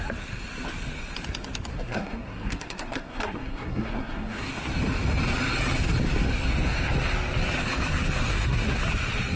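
Riding a bicycle on a dirt trail: wind buffeting the microphone over tyre rumble, with a run of sharp clicks and rattles about one and a half to three and a half seconds in.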